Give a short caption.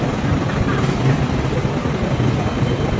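Steady background noise of vehicles in a covered car pickup area, with indistinct voices mixed in.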